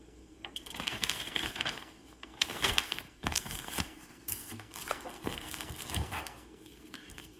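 Paper and plastic packaging rustling and crinkling in irregular bursts, with a few light knocks: a folded instruction manual being handled and set aside, then the plastic bag around a boxed item touched.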